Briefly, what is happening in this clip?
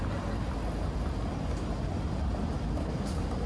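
Steady low rumble of city street traffic.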